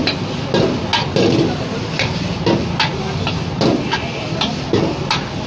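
Metal spatula striking a wok in irregular sharp clangs, about three a second, as rice is stir-fried over a steady hiss of frying.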